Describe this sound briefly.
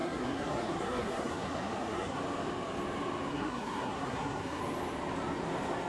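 JR 185 series electric train running slowly alongside a platform: steady wheel and running-gear rumble with a hum that falls gently in pitch, as when the train is slowing.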